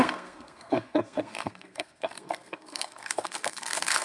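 Foil trading-card pack wrapper crinkling as it is handled and torn open. Scattered rustles and clicks build into dense, continuous crinkling about three seconds in.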